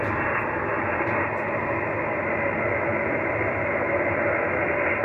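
Steady hiss of band noise from an Icom IC-7610 HF transceiver receiving single-sideband on the 15-metre band, its top end cut off by the narrow SSB filter. No station's voice comes through.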